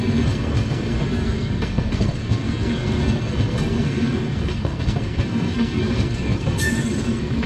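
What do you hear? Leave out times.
An electric locomotive passes close by, its horn cutting off just as it arrives.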